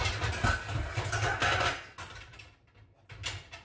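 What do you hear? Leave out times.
Pots, pans and lids clattering and knocking as a lid is fetched from a low kitchen cabinet: a few single knocks.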